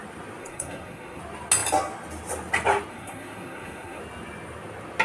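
Perforated steel skimmer clinking against the kadai while stirring taro stolons in salted water: two strikes about a second apart, then one more near the end, over a steady low hiss.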